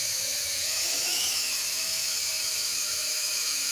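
Small FPV quadcopter's motors and propellers whining steadily in flight, the pitch wavering slightly with the throttle.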